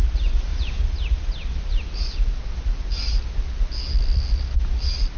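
A bird calling with a quick run of about six downward-sliding high chirps, then several short high buzzy bursts, over a steady low rumble on the microphone with one sharp thump just before the end.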